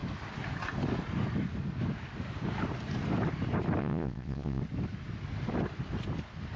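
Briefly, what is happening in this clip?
Wind buffeting a body-worn action camera's microphone in an uneven, gusting rumble, with sea surf washing below.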